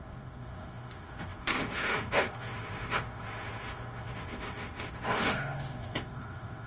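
Metal pizza peel scraping across the cordierite stone floor of a wood-fired barrel oven as it slides under the pizza and back out. It comes as a sharp knock about one and a half seconds in, then several rasping strokes over about four seconds.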